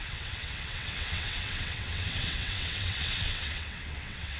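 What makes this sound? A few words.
wind noise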